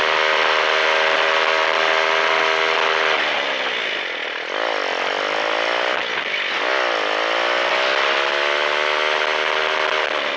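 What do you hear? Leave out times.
Royal Enfield Bullet single-cylinder engine running under way, its note climbing under throttle and dropping back several times.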